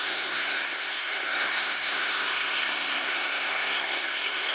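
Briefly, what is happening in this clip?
Wet tile saw cutting through a calcite rock, its motor and blade whining steadily while water runs onto the blade.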